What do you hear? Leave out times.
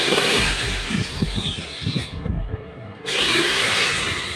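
Cordless drill backing out the screws that hold a woofer to its wooden baffle.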